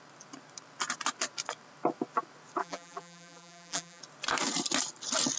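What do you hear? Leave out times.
Handling of a metal collector's tin and the cardboard box inside it.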